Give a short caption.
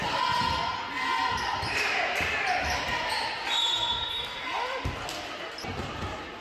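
Basketball being dribbled on a hardwood gym floor, its bounces echoing in a large hall, amid players' and spectators' voices calling out.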